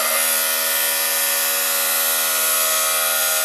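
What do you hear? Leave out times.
Angle grinder with a cut-off disc cutting scrap steel.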